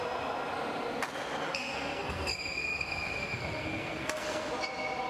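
Steady din of a busy badminton hall, with a few sharp knocks and several high squeaks, one drawn out for nearly two seconds midway.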